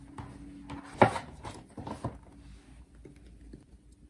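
Soft handling noises of a paper shopping bag and a boxed phone on a tabletop: a few light taps and rustles, the sharpest about a second in.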